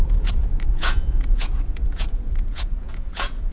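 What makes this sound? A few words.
ferro rod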